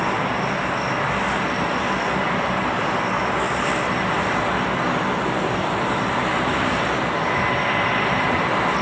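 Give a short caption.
Fairchild Republic A-10 Thunderbolt II's twin General Electric TF34 turbofan engines running on the ground: a steady jet roar with a high, even whine.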